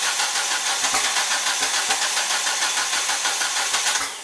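Starter cranking the Nissan Sentra's turbocharged GA16DE 1.6-litre four-cylinder in a steady rhythm without the engine catching, then stopping about four seconds in. The cylinders are flooded with fuel.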